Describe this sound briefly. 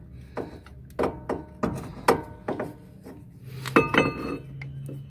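Metal clinks and knocks of a Fiat Strada's front brake caliper and brake pads being handled as the outer pad is worked loose: about ten irregular clinks.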